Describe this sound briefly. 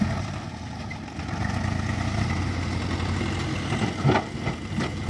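Swaraj 735 FE tractor's three-cylinder diesel engine running steadily while its hydraulics tip a trailer of soil.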